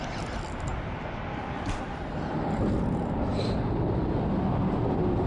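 Steady rumble of road traffic on the bridge overhead, with a few light clicks near the start and about two seconds in.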